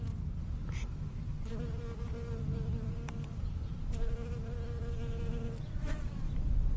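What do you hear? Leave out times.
Honeybee's wing buzz in flight close to the microphone, in three bouts.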